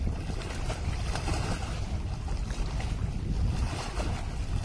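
Wind blowing across the microphone with a steady low rumble, over small lake waves washing and lapping, the wash swelling a little now and then.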